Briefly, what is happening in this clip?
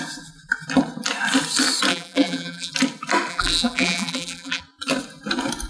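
Metal spoons clinking and scraping in small glass bowls of crunchy cereal, a run of light irregular clicks and taps, along with the plastic cap of a milk bottle being handled.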